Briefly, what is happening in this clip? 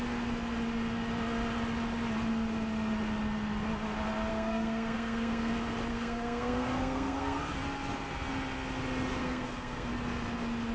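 Yamaha YZF-R6's 600cc inline-four engine running at steady high revs while riding, its note rising and easing back a little several times with the throttle. Wind rushes over the microphone underneath.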